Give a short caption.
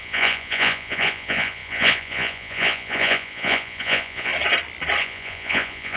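Tint brush strokes spreading hair lightener over a section of hair laid on aluminium foil.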